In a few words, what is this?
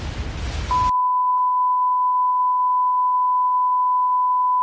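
test tone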